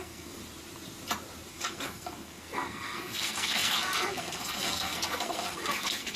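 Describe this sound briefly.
Rice being rinsed by hand in a plastic basin of water: cloudy rinse water pours and splashes from a bowl.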